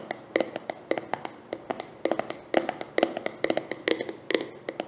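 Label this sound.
nail tapping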